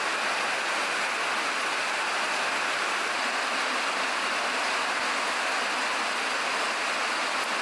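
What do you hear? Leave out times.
Steady rain, an even rushing hiss with no break.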